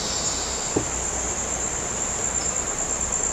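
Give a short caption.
Rainforest insects calling.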